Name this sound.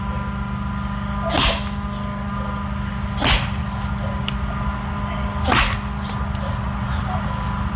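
axe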